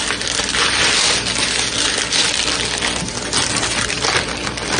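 Clear plastic packaging crinkling and rustling in irregular bursts as a strip of sealed plastic bead packets is handled and put down.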